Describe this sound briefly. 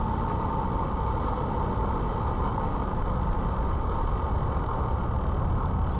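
Wind buffeting and road rumble on a bicycle-mounted camera while riding.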